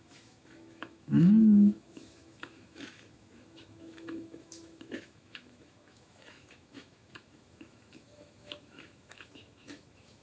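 A person chewing and biting into crisp baked pastry, with many small clicks and crunches, and one short, loud voiced sound rising in pitch about a second in.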